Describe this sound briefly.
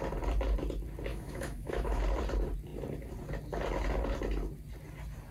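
Fingertips and nails scratching and rubbing over the nubbed rubber outsole of a new adidas golf shoe, a steady run of short, irregular scratchy strokes.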